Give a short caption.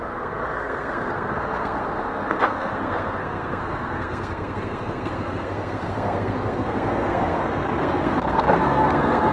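Road and traffic noise from a bicycle on a wet road.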